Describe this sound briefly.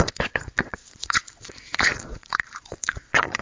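Close, wet ear-eating mouth sounds: lips and tongue smacking and sucking on a wired earbud held at the mouth.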